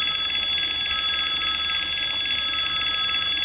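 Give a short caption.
Russian level-crossing warning bell ringing continuously.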